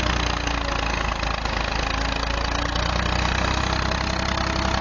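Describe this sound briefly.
Diesel farm tractor engines running hard together, a steady low drone.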